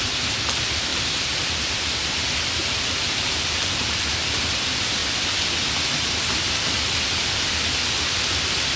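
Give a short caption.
Heavy rain falling on standing floodwater: a steady, even hiss with the odd single drop tick.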